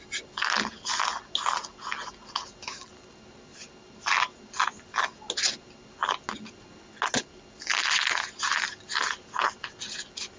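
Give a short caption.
Pressed baking-soda pucks crushed and crumbled between fingers: dry, crisp crunching in a run of short cracks.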